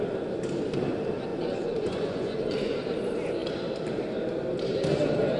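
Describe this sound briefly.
Basketball bouncing on a wooden court, with scattered knocks and indistinct shouted voices that echo in a large sports hall.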